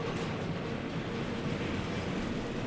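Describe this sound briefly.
Peruvian Tunnel's conveyor-belt surface lift (magic carpet) running steadily: a constant rumble with a steady hum.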